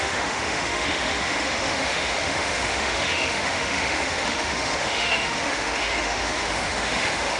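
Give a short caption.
Steady rushing of a creek's rapids.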